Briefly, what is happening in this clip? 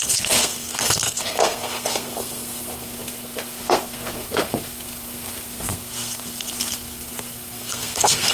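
Small puppy claws clicking and pattering on a tile floor in irregular clusters, with brief rustles mixed in and a faint steady hum underneath.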